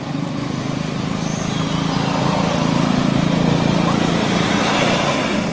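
A motor vehicle's engine hum that grows louder to a peak about three and a half seconds in and then fades, as of a vehicle passing by.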